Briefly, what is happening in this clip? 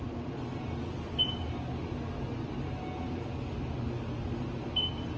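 Elevator car travelling upward: a steady low rumble of the car in motion.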